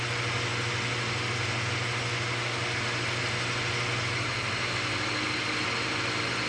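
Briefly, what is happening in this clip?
Vertical milling machine spindle turning a 1-inch four-flute end mill at about 1000 rpm, cutting a stud boss on an aluminium casting with a little cutting oil: a steady, even running-and-cutting noise with no tool chatter.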